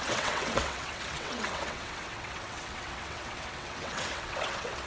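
Swimming-pool water splashing and sloshing as a person thrashes about and swims.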